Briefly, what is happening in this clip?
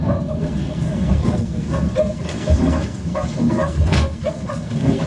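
Steady low rumble of the fishing boat's running motor heard inside the cabin, with scattered clicks and knocks as a book is pulled from a shelf and its pages flipped.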